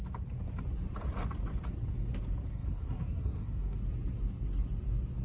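Toyota Tacoma pickup rolling slowly down a steep gravel road, heard from inside the cab: a steady low rumble of tyres and drivetrain, with a few faint ticks from loose stones.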